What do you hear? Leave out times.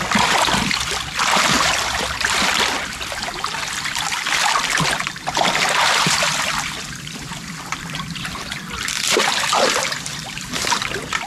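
Creek water trickling and running through a breached beaver dam.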